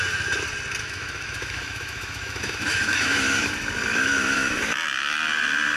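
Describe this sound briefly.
Dirt bike engines idling.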